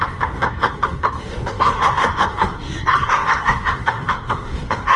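A man laughing in several runs of quick, high-pitched snickers, each run lasting about a second, with short pauses between them.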